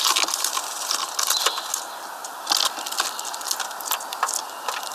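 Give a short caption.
Blue tits and great tits pecking and scrabbling at a plastic feeder tub.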